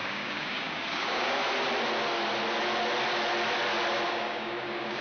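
Mud racing machine's engine at full throttle during a run through the mud pit. It grows louder and climbs in pitch about a second in, then eases off near the end.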